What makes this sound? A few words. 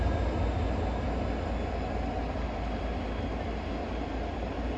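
diesel locomotive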